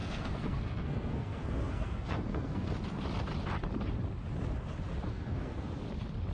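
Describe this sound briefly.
Wind buffeting a GoPro's microphone during a downhill ski run, with the hiss and scrape of skis turning on packed snow swelling a few times.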